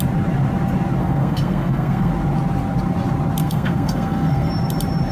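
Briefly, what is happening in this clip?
A few faint, scattered computer mouse clicks over steady room noise with a faint steady tone.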